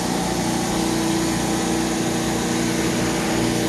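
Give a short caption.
Carpet-cleaning extractor running steadily as its floor wand is worked over carpet: a constant suction hiss with a steady motor hum underneath.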